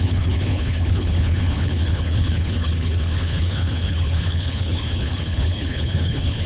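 CSX diesel-electric freight locomotives passing close by, their engines running loud and steady with a thin high-pitched whine over the rumble.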